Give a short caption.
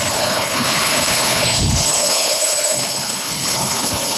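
Dyson V10 Absolute cordless stick vacuum running with its soft dusting brush fitted: a steady rush of air under a high motor whine, dusting furniture.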